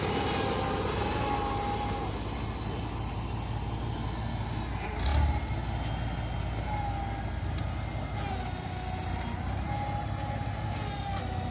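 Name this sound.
tractor engine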